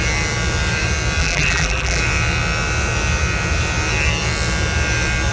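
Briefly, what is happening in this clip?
A small cordless pet hair clipper buzzing steadily as it shaves short belly fur on a small dog.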